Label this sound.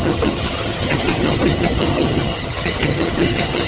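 train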